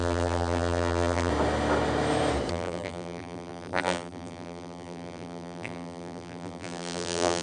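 A household appliance's motor hums steadily and shuts off abruptly about two seconds in, leaving a fainter steady hum; a short knock follows about a second later.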